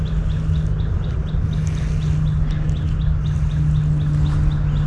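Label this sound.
bird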